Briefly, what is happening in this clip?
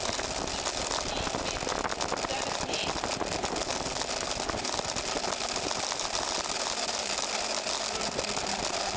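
Soap box derby cart coasting downhill on asphalt, heard from a camera mounted on the cart: a steady rolling rumble and rattle from its hard wheels and body, with wind noise, and no engine.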